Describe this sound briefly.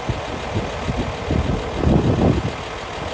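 Scania tow truck's diesel engine running steadily while it drives the hydraulics that tilt the flatbed down and draw it back.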